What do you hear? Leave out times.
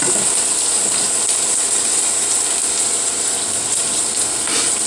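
Tofu bacon strips sizzling steadily as they fry in olive oil in a skillet, with a few faint pops.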